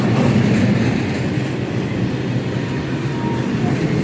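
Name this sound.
freight train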